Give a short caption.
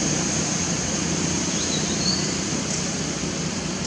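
Steady outdoor background drone: a low hum like distant engine noise.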